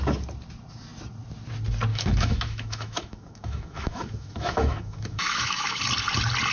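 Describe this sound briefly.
Windshield washer fluid being poured from a plastic jug into a 2019 Tesla Model 3's washer fluid reservoir.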